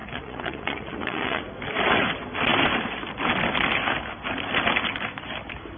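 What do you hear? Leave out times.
Clear plastic bag crinkling and rustling as it is worked over a compressed bale of wiper rags.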